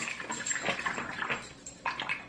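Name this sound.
bottle shaking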